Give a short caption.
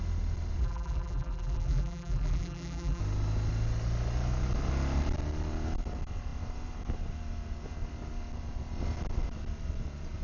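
Motorcycle engine running under way on the road.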